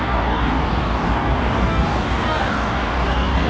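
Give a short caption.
Passenger trains moving slowly through a station.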